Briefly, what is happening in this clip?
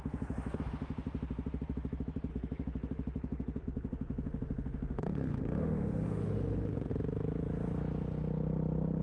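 Suzuki DR-Z400S single-cylinder four-stroke engine running through an MRD Z-Pro exhaust with its "quiet" baffle fitted, ridden on the road. The engine note rises and drops several times as it accelerates and changes gear.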